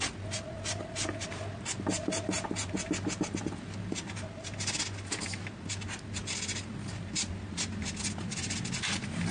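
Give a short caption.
Felt-tip markers scratching across a small paper label as a name is lettered and coloured in, with scattered light taps and two louder knocks as markers are changed and put down on the table.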